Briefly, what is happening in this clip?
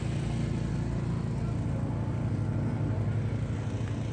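Small engine running steadily, powering the site machinery of a concrete slab pour.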